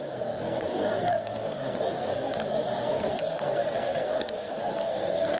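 Rain and running floodwater: a steady rushing noise with scattered sharp ticks.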